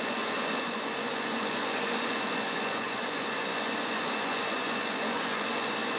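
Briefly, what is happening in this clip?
Hoover MAXExtract SteamVac Dual V carpet extractor running steadily, its suction pulling through the hose and hand tool as the tool is worked over wet carpet. An even rush of air with a couple of constant tones held through it.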